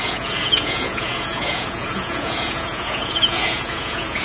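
Steady high-pitched insect chorus with a fast, even pulse, typical of crickets or cicadas. There is a short low sound right at the start and a few faint ticks later on.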